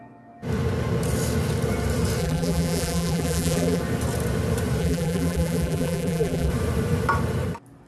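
Large pot of water at a rolling boil, bubbling steadily and loudly while coarse salt is poured in to make a brine. It starts abruptly about half a second in, has one sharp click near the end, and cuts off suddenly.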